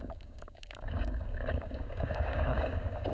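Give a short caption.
Water splashing and sloshing with many small crackling clicks.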